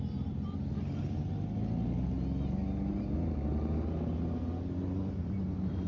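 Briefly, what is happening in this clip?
Superbike engines running at walking pace, the riders blipping the throttle so the revs rise and fall again and again.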